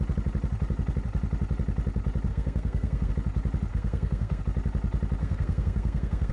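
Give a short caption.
Suzuki DR650's single-cylinder engine idling just after starting, its speed and note shifting several times.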